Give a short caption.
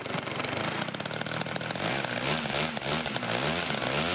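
DLA 112cc twin-cylinder two-stroke gas engine of a large model aeroplane running.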